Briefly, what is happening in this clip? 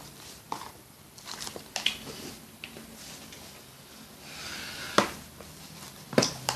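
Scattered clicks and taps of plastic tubs, caps and a metal spoon being handled while homemade slime is stirred in a plastic tub.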